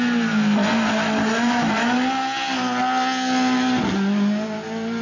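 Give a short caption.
Lada 2101 race car's naturally aspirated 1.6-litre four-cylinder engine running hard at high revs, its pitch held nearly steady.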